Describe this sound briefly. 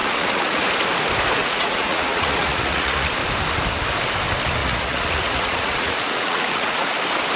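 Shallow river water rushing steadily over a gravel riffle, a continuous even rush.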